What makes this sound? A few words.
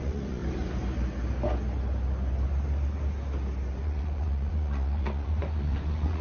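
traffic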